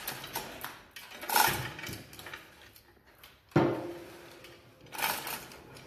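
Chain hoist and its hanging lifting chains clanking in scattered knocks as the load hangs on the gantry crane. A sharp metal clank about three and a half seconds in rings briefly.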